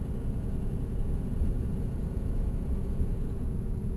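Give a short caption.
Caterpillar C13 ACERT inline-six diesel engine of a NABI transit bus running under way, heard from the rear seats inside the bus.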